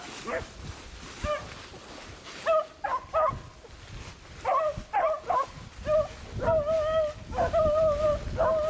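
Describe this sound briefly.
Beagles giving tongue in cover, a rapid run of short barks mixed with drawn-out howling bawls, the baying of hounds working a rabbit's track.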